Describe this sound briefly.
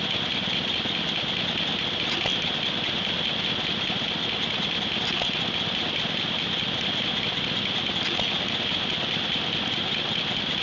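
Stover CT-2 single-cylinder hit-and-miss engine running.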